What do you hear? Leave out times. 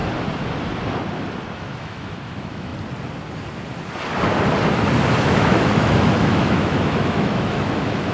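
Wind gusting over the microphone in swelling, fading rushes.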